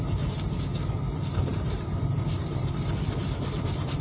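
Stain-remover pencil rubbed back and forth over a wet cotton T-shirt, a soft scratchy rubbing, with a tap running into the sink.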